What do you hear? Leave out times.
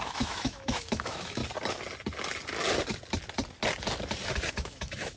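Hand brush sweeping dirt across a nylon tent floor onto a piece of cardboard: a run of quick scratchy strokes and taps.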